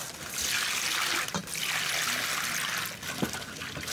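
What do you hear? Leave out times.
Rustling and crackling as leafy bunches of longan fruit are handled and set into a metal bowl.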